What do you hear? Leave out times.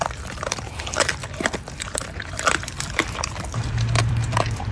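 Two Doberman Pinschers licking and crunching frozen raw food and kibble packed into rubber enrichment toys.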